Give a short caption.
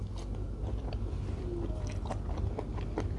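A person chewing a mouthful of rice and vegetables, eaten by hand: irregular wet clicks and smacks of the mouth, picked up close by a clip-on microphone.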